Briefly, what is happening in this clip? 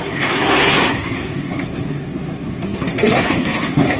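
Mini excavator's diesel engine running steadily while its arm tears down a building's roof and walls: several long spells of loud crashing, scraping and clattering of metal roofing sheets and debris, with quieter gaps where only the engine is heard.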